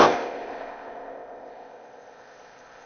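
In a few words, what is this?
pistol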